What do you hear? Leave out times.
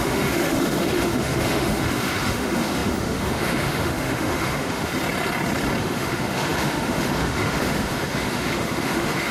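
A passenger train running, heard from on board: steady rumble and clatter of wheels on the rails, with the engine of the CC203 diesel-electric locomotive working under load ahead.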